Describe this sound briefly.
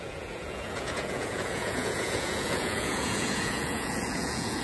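5-inch gauge live-steam model of the LNER A4 Pacific 60007 'Sir Nigel Gresley' running past with its driver on a riding car behind.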